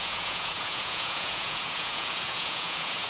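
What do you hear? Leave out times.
Steady rain falling, an even hiss with the odd louder drop.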